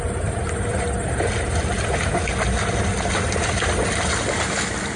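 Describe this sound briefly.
A yellow Labrador splashing and wading through a shallow creek, fetching a stick and running back out, with irregular splashes over a steady wind rumble on the microphone.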